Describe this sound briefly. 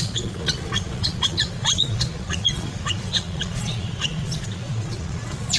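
Birds chirping.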